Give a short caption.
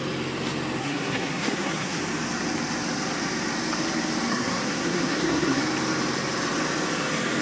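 Audi A6 sedan's engine idling steadily, an even hum.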